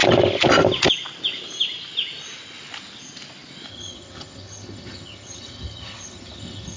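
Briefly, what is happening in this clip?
A knife chopping red chillies on a wooden cutting board, a scatter of sharp cuts.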